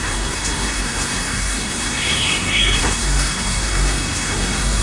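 Fountain sparkler candles on a cake fizzing with a steady, crackling hiss. Two short high beeps sound about two and two and a half seconds in.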